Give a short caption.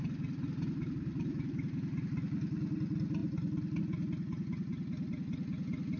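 Coventry Climax type Z petrol engine of a 1940s generating set running steadily at a constant speed, with a faint regular ticking over the steady engine note.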